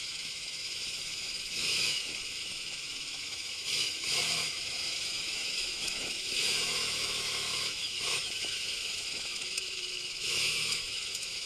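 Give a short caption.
Quad bike (ATV) engine running with the throttle opening and closing as it is ridden over rough grassland, heard close up from the handlebars, with frequent knocks and rattles from the bumps.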